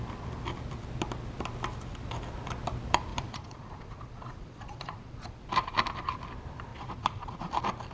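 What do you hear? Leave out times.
Scraping and light clicking as the EGR port is cleaned out by hand.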